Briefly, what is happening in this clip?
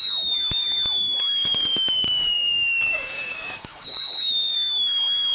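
Ground firework fountain whistling.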